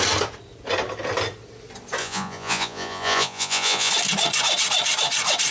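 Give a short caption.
Hand file rasping across a cast aluminium part clamped in a bench vise, in fast, even strokes.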